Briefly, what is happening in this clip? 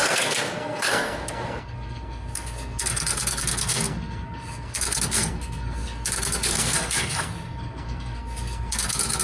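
Bell System No. 1 Crossbar telephone switch at work: bursts of relays and crossbar switches clicking and clattering as a call is set up through the line link, senders and markers, over a faint steady tone.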